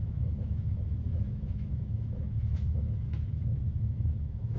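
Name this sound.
train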